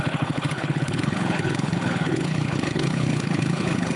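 Mutt Mastiff 250's single-cylinder engine, on its stock exhaust, idling and then blipped with the throttle from about a second in. The revs rise and fall for a few seconds, then settle back to idle near the end.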